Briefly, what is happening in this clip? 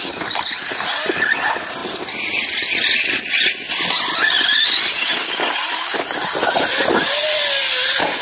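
Arrma Talion 6S RC truggy's brushless motor whining and revving as it drives over the loose dirt and gravel, with tyres scrabbling.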